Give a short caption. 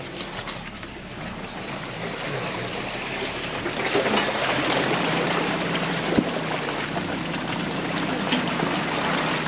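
Ford Bronco driving on a muddy dirt trail: engine and tyre noise that swells and falls, with scattered sharp clicks and knocks.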